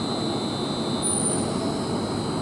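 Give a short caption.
Heathrow Express Class 332 electric train standing at the platform, its onboard equipment giving a steady rushing hum with a thin high whine.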